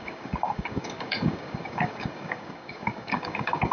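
Whisk stirring thick Greek-yogurt ranch dressing in a stainless steel bowl: faint, irregular wet squelches and light clicks against the bowl, coming faster about three seconds in.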